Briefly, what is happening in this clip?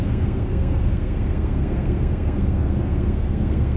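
Deep, steady rumble of a large passenger ferry's engines and propellers as it manoeuvres away from the pier.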